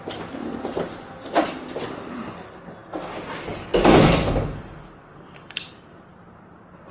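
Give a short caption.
A child's voice speaking quietly in short fragments, with small clicks and knocks of handling.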